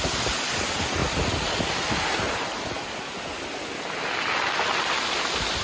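Sea surf washing over rocks, the foaming water hissing and churning. It eases off in the middle and builds again near the end as more water surges in.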